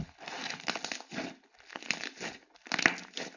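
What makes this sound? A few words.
slime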